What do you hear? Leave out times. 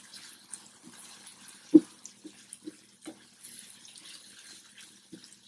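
Wooden spatula stirring yard-long beans in a frying pan on medium heat: irregular scrapes and taps against the pan.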